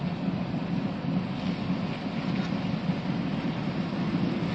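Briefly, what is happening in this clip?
Storm wind blowing across the microphone: a steady low rushing noise that swells and eases a little.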